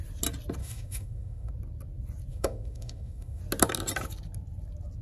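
Light clicks and taps of metal tweezers and small phone parts being handled, over a low steady hum. A louder clatter comes about four seconds in, as the tweezers are set down on the work surface.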